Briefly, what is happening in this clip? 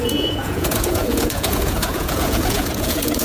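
Domestic pigeons cooing, a low wavering murmur, with scattered clicks.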